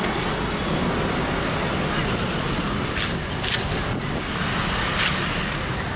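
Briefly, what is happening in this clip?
City street traffic noise: cars and motor scooters running and passing close by.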